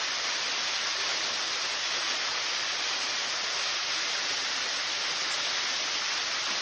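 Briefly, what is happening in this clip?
Small waterfall pouring down a rock face into a plunge pool: a steady, unbroken rush of falling water.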